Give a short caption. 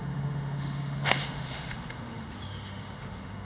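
A golf club striking the ball on a full approach shot.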